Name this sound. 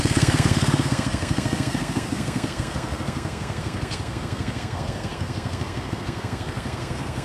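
motorcycle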